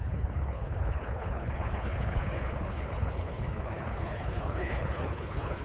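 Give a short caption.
Boeing 787-8 airliner on final approach, its jet engine noise building to a loud hiss and whine as it comes in low overhead, the whine falling in pitch as it passes.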